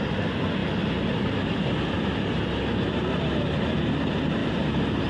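Steady rushing of floodwater pouring across a submerged road and spilling over its edge: a drain in spate after continuous rain.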